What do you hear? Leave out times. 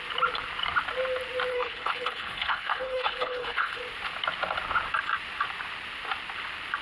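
Small birds pecking at seed on a wooden feeder tray: a steady patter of quiet ticks and clicks.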